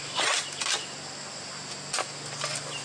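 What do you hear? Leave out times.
Machete knocking against and scraping along a bamboo pole as it is trimmed.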